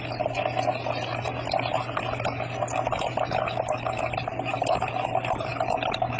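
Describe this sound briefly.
Hot home-made herbal decoction poured through a strainer into a jar.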